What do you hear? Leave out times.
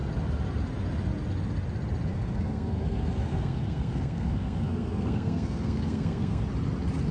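Steady city street ambience, mainly the low rumble of road traffic, fading in after a brief silence.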